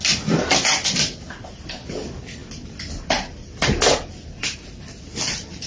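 Aluminium beer cans being worked loose from their plastic pack: an irregular string of sharp clicks, knocks and rustles, the loudest a little past three and a half seconds in.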